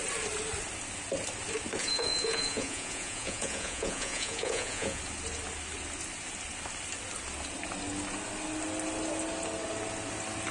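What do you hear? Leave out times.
Sarson ka saag (mustard greens) sizzling in hot oil in a pan: a steady frying hiss with scattered pops and clicks.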